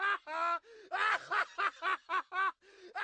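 A man laughing hard in fast runs of high-pitched 'ha' bursts, about four or five a second, with short pauses for breath about half a second in and near two and a half seconds in.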